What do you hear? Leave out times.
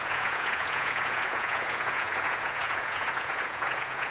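Audience applauding steadily: a roomful of people clapping after a talk ends.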